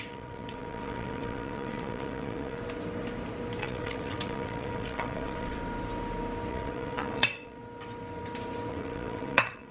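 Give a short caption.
Steady electrical hum at a constant pitch, broken by three sharp clicks.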